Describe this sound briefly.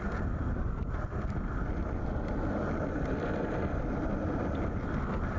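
Knobby bicycle tyres of a bikeboard rolling over brick paving and asphalt, heard from a camera mounted down by the wheel. It starts quieter with a few sharp clicks.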